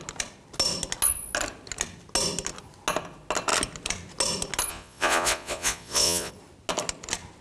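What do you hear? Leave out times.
Torque wrench on a truck's lug nuts, checking them at 140 foot-pounds.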